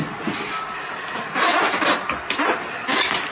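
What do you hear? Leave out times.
A Staffie cross dog chewing and mouthing a plush fox toy.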